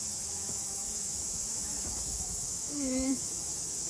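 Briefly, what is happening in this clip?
Steady high-pitched insect chorus drones on throughout.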